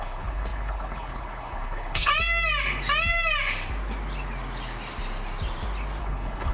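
Indian peafowl (peacock) giving two loud calls in quick succession about two seconds in, each rising and then falling in pitch.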